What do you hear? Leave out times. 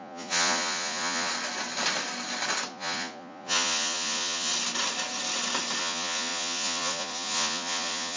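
Electric arc welding: a steady crackling sizzle of the welding arc as a reinforcement plate is welded onto the subframe's motor-mount bracket.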